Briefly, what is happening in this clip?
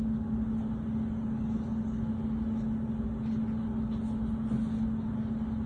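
Steady low background hum in a small room, one constant tone held throughout, with a few faint soft rustles.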